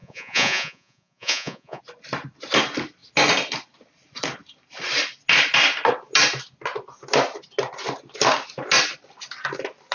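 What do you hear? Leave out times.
Hands unwrapping and opening a hockey card tin: irregular crinkling and rustling of plastic wrap and packaging, in many short scrapes with small clicks and knocks between them.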